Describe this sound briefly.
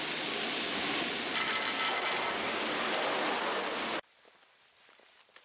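Steady rushing noise of a cable-car gondola rolling into its upper station.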